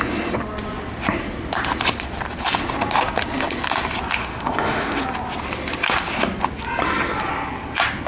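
Foil booster-pack wrapper crinkling in the hands as it is handled and pulled at its sealed top, with scattered sharp crackles and clicks.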